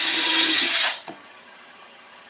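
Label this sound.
cordless drill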